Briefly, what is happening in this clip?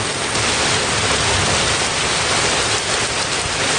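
Heavy monsoon rain pouring down.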